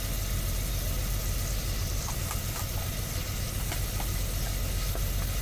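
Big rig's diesel engine idling: a steady low rumble. A scatter of light clicks comes from about two to five seconds in.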